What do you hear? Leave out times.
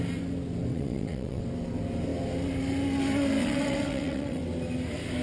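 Armattan 355 tricopter's three 2600kv brushless motors and propellers whining in flight, the pitch rising and falling with the throttle.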